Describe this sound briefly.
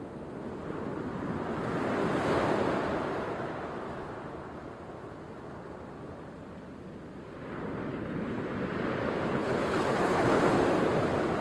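Surf breaking and washing up over a cobble-and-pebble beach.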